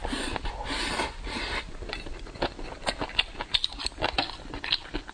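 Close-miked chewing of a mouthful of rice, with many small wet mouth clicks. Chopsticks click and scrape against a ceramic bowl.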